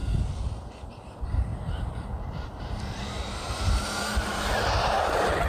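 Brushed 1/10 RC stadium truck driving on asphalt on a 2S LiPo, the motor's whine and the tyre noise faint at first and growing louder over the last second or two as it comes near. A low, uneven rumble runs under it throughout.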